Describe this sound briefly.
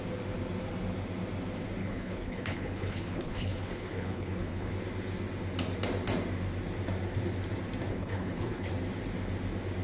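Metal ladle knocking sharply against a steel wok a handful of times over the steady roar of a gas wok burner with a low hum.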